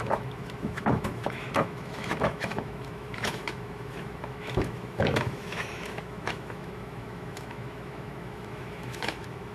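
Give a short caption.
Glossy photobook pages being flipped and handled: irregular sharp paper taps and flaps.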